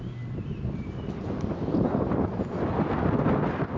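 Wind buffeting the microphone: an uneven low gusting noise that grows stronger about halfway through.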